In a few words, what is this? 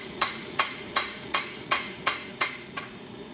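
hammer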